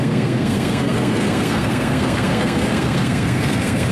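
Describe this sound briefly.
Freight train wagons rolling past at close range: a loud, steady rumble of wheels on rail with the clickety-clack of wheelsets running over rail joints.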